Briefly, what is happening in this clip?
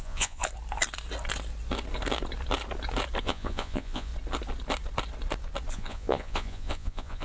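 Close-miked biting and chewing of frozen ice cream bars: a dense run of crisp crunches and mouth sounds.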